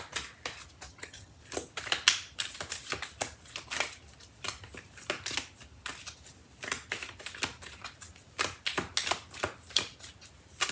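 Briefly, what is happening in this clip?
Tarot cards being shuffled by hand.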